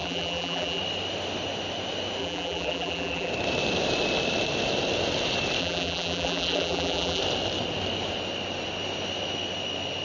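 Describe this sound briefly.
Wind rushing over a bike-mounted microphone on a moving Triumph Street Triple, with its 675 cc three-cylinder engine running underneath.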